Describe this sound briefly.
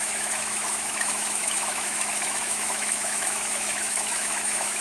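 Steady rain falling on an asphalt-shingle roof and gutter, an even hiss with scattered sharp taps of drops.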